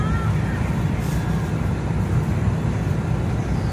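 Steady low rumble of outdoor background noise, with a faint short chirp just after the start.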